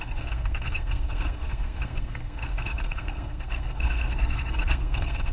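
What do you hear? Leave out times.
Onboard ride sound of a 2001 BMW F650GS Dakar: its single-cylinder engine running steadily under heavy wind buffeting on the camera microphone.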